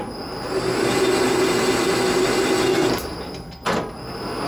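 Metal lathe running at about 113 RPM while screw-cutting an internal thread, with a steady hum and cutting noise. It starts with a click, dips briefly about three seconds in, clicks again just before four seconds, and runs on.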